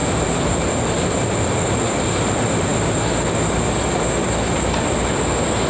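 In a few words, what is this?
surf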